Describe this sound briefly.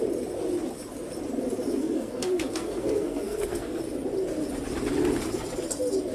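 A flock of domestic fancy pigeons cooing continuously, many low, burbling calls overlapping into one steady chorus.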